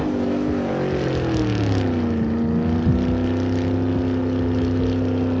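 A car engine's note falling as the revs drop, then settling into a steady drone.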